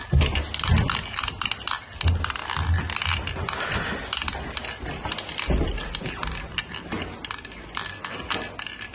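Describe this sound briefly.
Footsteps climbing carpeted stairs, with the phone camera rubbing and crackling in the hand: irregular dull thumps and rustling clicks.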